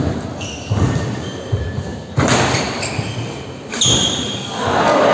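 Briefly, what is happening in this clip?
Badminton rally: about five sharp racket strikes on the shuttlecock, echoing in a large hall, with short squeaks of shoes on the wooden court.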